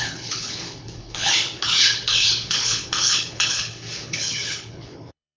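Knife blade stroked back and forth on a wet sharpening stone, a rasping scrape about twice a second.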